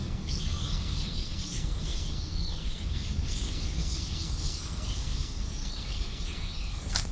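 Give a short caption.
Many small birds chirping and twittering, with short calls overlapping densely throughout, over a low outdoor background rumble.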